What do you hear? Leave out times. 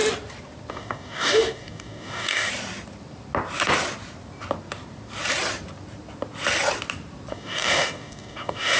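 Chef's knife slicing red peppers into thin strips on a plastic cutting board.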